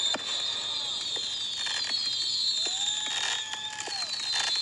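Consumer fireworks going off: a steady hiss and crackle of spark fountains, with several sharp bangs, most of them near the end. Around the middle a tone rises, holds, then falls away.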